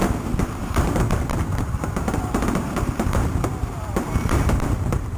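Aerial fireworks going off in a rapid barrage: many shells launching and bursting close together, a dense string of sharp bangs and crackles over a continuous low rumble.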